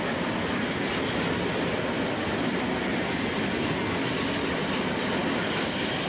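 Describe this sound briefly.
A train passing close by.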